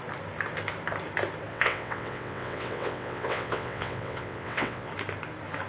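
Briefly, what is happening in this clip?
Hands handling a motherboard box and its packaging.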